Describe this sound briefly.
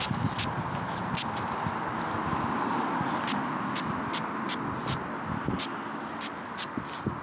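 Hand spray bottle spritzing rust activator onto a plastic RC car body.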